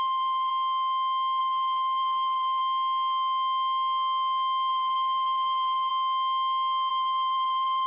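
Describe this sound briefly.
NOAA Weather Radio 1050 Hz warning alarm tone.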